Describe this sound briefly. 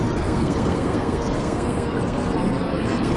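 Heavy surf breaking against rocky sea cliffs.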